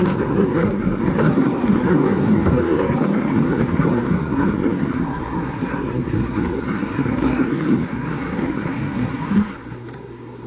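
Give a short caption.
O gauge model train's wheels rolling over the track: a steady rumble with light clicking that slowly fades.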